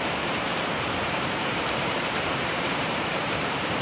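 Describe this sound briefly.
Steady rain falling, an even hiss of drops.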